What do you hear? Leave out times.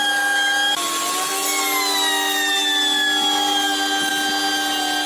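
1850-watt electric wood router running and cutting wood, its motor whine dropping in pitch as the bit bites into the cut and rising again as it comes free, over and over.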